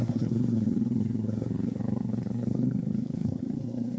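A small engine running steadily with an even, rapid pulse, easing off a little after about two seconds.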